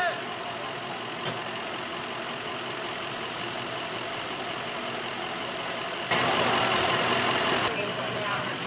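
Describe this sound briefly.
Emergency vehicle engine idling steadily.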